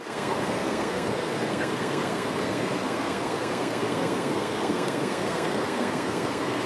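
Steady rush of a tall waterfall cascading down rock slabs, heard close by. It comes in sharply a fraction of half a second in and then holds even.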